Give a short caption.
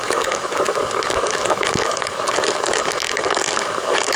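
Footsteps on a sandy path strewn with dry palm litter.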